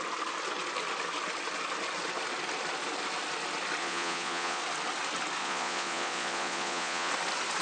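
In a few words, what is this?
running water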